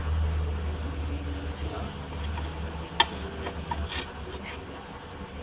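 Dual-mass flywheel being rocked and turned by a gloved hand: scraping metal and glove on metal, with a few short sharp clicks, the loudest about three seconds in, over a low steady hum.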